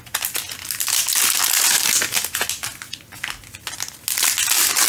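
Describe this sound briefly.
Pink foil wrappers of Panini Mosaic basketball card packs crinkling and tearing in repeated bursts as the packs are ripped open and handled.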